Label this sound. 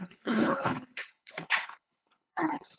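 vocalization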